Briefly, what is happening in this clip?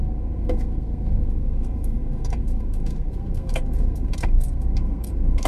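Car driving slowly on a bumpy dirt road, heard from inside the cabin: a steady low rumble of engine and tyres, with irregular light clicks and jingling rattles as the car jolts over the rough surface.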